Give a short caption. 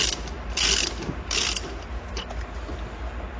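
Socket ratchet clicking in short bursts on its back-strokes while a stud remover unscrews a stud from an engine block.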